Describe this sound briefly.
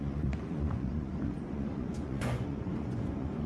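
Train standing at a station platform.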